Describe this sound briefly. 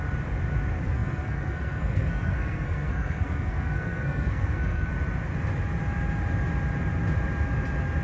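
Electric commuter train running along the line, heard from inside.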